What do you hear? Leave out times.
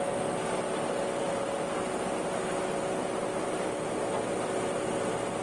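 Komatsu GD505A motor grader's diesel engine running steadily as the grader drives along a gravel road. Its engine note holds several steady tones that shift slightly in pitch a few times.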